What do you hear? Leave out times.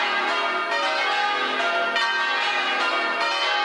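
Church tower bells in change ringing: a rapid, continuous run of bell strokes with their tones ringing over one another.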